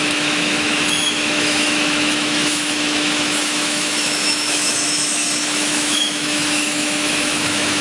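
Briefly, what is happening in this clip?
CNC wood panel saw running: a steady, loud machine noise with a constant hum.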